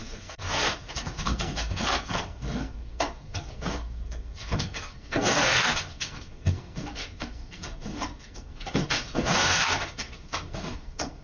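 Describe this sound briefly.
Damp sponge rubbing and wiping over the ribbed back of a large porcelain tile, in uneven stretches of scrubbing. Three louder short bursts of noise come in the later part.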